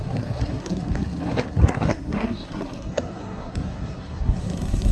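Wind buffeting the microphone of a bike-mounted action camera while riding on a paved road, with steady tyre and road noise. A few sharp clicks and knocks come between about one and a half and four seconds in.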